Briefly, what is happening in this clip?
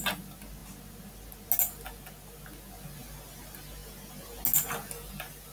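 Computer mouse clicking, about eight short sharp clicks at irregular intervals, some in quick pairs, against near silence.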